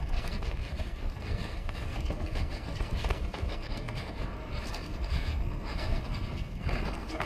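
Mountain bike riding down a dirt trail: a steady rumble of wind on the microphone and tyres rolling over the ground, with a few sharp rattles and knocks from the bike over roots, the clearest near the end.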